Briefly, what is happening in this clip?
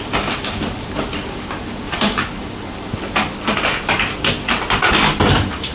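Kitten scrambling up a carpet-covered board propped against a door.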